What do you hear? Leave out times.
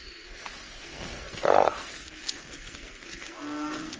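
A chorus of frogs calling after heavy rain.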